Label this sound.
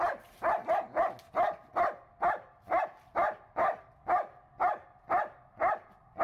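dog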